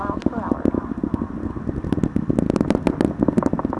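Space Launch System rocket's low rumble with dense, irregular crackling, its two solid rocket boosters and four RS-25 core stage engines firing during ascent. The crackling grows stronger in the second half.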